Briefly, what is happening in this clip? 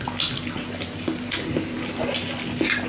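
Fork and knife clinking and scraping in a ceramic bowl at a meal, a scatter of light taps, with quiet chewing.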